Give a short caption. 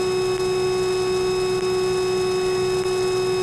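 Steady electrical hum on the aircraft's intercom audio.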